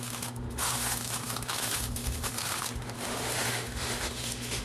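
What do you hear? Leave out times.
A thin white plastic bag rustling and crinkling in irregular handfuls as things are stuffed into it, over a faint steady low hum.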